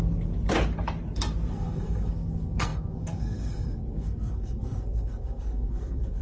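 A few sharp clicks and knocks over a low steady hum, then from about three and a half seconds in, many quick light scratchy strokes of a tool working on a large stretched canvas.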